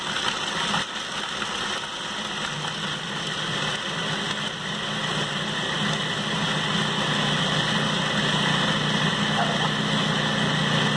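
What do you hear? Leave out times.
Countertop food processor running steadily, its blade grinding cashews, arrowroot starch and salt into a fine meal: a steady motor hum under a high grinding hiss.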